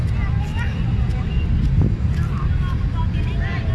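Wind rumbling on a Huawei Nova 3i smartphone's microphone, a steady, uneven low buffeting, with faint voices in the background.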